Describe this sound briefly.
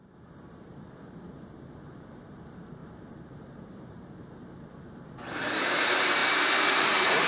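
Upright vacuum cleaner running with a loud, steady high whine.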